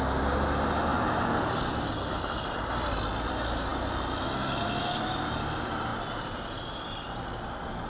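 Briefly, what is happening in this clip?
City street traffic: vehicle engines running as cars and trucks pass through the intersection.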